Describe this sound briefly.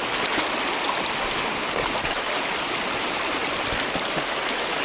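Shallow, rocky mountain stream rushing steadily over rocks and riffles, with a few short sharp clicks over the wash.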